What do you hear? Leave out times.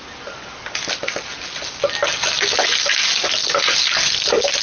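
Screen wash pouring in a stream from an upturned washer reservoir bottle and splashing onto block paving, a crackling hiss like frying.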